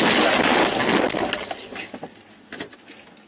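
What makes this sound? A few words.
car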